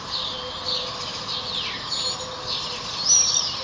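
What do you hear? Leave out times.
Many small birds chirping and twittering continuously in quick high notes.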